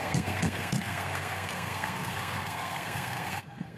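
Baseball stadium crowd noise, a steady wash of many voices, with a few sharp knocks in the first second. It cuts off abruptly shortly before the end.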